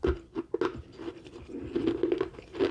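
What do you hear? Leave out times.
Close-up chewing of baked edible clay: dense, crackling crunches as the clay pieces are bitten and ground between the teeth.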